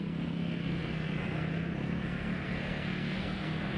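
Motor scooter and motorcycle engines running in dense traffic, a steady drone with a continuous low hum.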